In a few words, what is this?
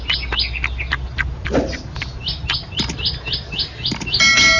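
bird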